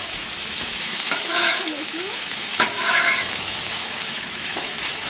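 Shrimp and frozen mixed vegetables sizzling steadily on a hot Blackstone flat-top griddle, with a few light clicks.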